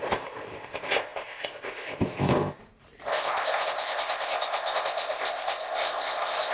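Dry dog kibble rattling in a stainless steel bowl, with a few scattered clicks and knocks at first as the bowl is handled. About three seconds in, the bowl is shaken to mix in a raw egg and the kibble sets up a fast, dense, continuous rattle.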